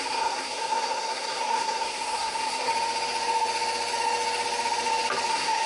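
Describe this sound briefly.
KitchenAid stand mixer motor running steadily with its fruit and vegetable strainer attachment, a constant whine while the auger presses tomatoes through the strainer screen.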